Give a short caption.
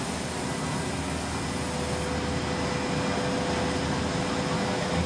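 CNC wood router machining the edge of a wooden workpiece with an angled-head spindle: a steady whirring machine noise with a constant hum.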